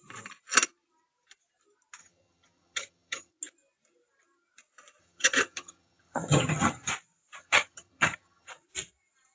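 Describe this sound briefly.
Sharp metal clicks and clinks of bolts and a lock plate being handled and seated on a tractor's new flywheel hub.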